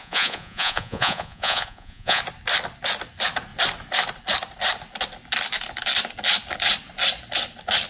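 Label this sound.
ratchet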